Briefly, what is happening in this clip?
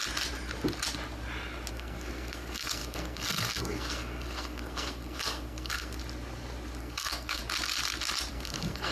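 A plastic 5x5 puzzle cube being turned fast by hand in a speedsolve: runs of rapid clicking and rattling from the layers, broken by short pauses.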